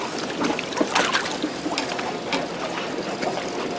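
Water sloshing and splashing around a small fishing boat as a hooked fish thrashes at the surface, with a few light clicks, the loudest about a second in.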